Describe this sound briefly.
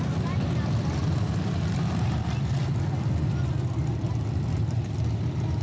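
A field of dirt-track modified race cars running at speed together, their engines making a loud, steady drone.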